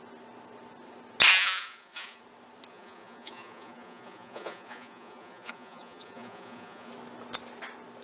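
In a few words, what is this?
mini cannon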